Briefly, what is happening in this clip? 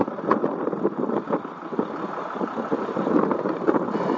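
Aircraft engine noise.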